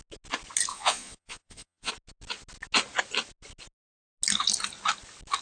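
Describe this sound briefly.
Close-miked chewing of food: wet smacking and small crunching clicks in irregular bursts.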